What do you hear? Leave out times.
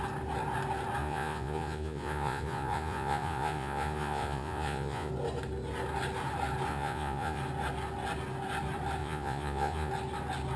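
A utensil stirring and scraping in a small nonstick saucepan as warm cream is mixed into caramel sauce off the heat, a steady rubbing over a faint steady hum.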